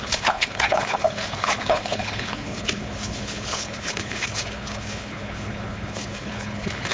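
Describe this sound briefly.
Paper leaflets and cardboard packaging being handled: irregular crackling and rustling, with bursts of sharper crinkles, over a steady low hum.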